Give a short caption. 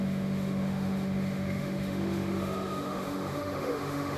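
Boat engine running at a steady speed, giving a constant low hum.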